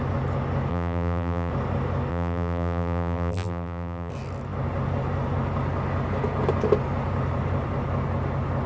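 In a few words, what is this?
truck engine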